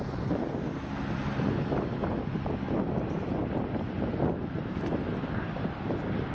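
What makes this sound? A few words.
freight train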